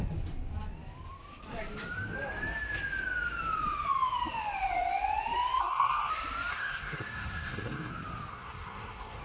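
Emergency vehicle siren wailing, its pitch slowly rising and falling in long sweeps of a few seconds each, heard through a tram's open doors over a low rumble.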